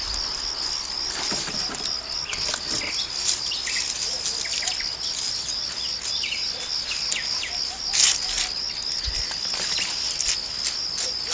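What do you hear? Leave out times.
Insects chirping in a continuous high, rapidly pulsing trill across an open summer field, with a few short clicks and rustles of plants being handled and faint bird chirps.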